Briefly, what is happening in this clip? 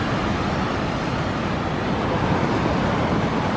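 Ocean surf breaking along the beach, heard as a steady, even rushing noise.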